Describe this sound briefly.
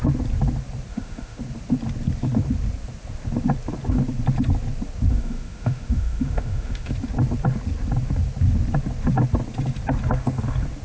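Wind rumbling and buffeting on the camera microphone over water lapping at a plastic kayak's hull, with frequent small irregular knocks.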